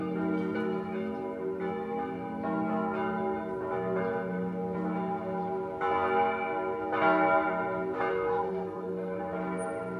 Reuterstrasse: Balcony Recordings of Public Actions - Attempt at Ode to Joy in the neighborhood
Sunday, March 22,2020, 6 pm - there was a call to perform "Ode to Joy" together, from the balconies and window, in Corona times. I was curious to hear whether it would happen.
It didn't. Not here at least. The church bells were there, as usual on a Sunday evening. The first bell got nicely mixed with two kids on their way home playing with a basket ball.
One short attempt on an accordion.
In times of closed EU borders, refugees kept outside, in camps, it would be better, as someone suggested, to perform The International, or whatever, but not the European hymn. imho
Recorded on a Sony PCM D100 from my balcony again.